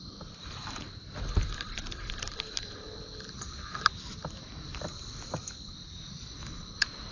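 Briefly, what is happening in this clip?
Steady high-pitched insect chorus.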